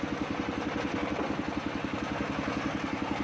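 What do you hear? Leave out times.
Engine-driven circular saw on a mobile sawmill rig running steadily with a rapid engine beat while a log is pushed through the blade; it grows louder in stretches as the blade cuts into the wood.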